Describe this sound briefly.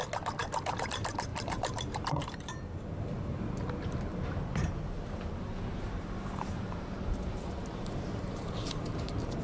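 Fork beating eggs in a small stainless steel bowl.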